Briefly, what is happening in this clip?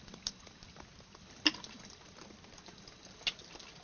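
Water dripping from melting icicles: sparse drops that land with a bright, ringing plink, three of them standing out, with a few short ticks of smaller drips in between.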